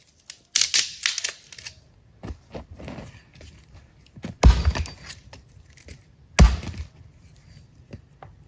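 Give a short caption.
Small hatchet chopping and splitting sticks of firewood: a series of sharp knocks.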